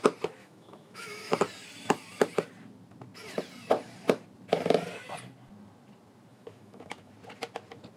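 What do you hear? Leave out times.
Small electric precision screwdriver driving screws into a plastic speaker housing in several short runs, its whirr falling in pitch as each screw tightens. Sharp clicks and knocks of the tool and parts being handled come between the runs.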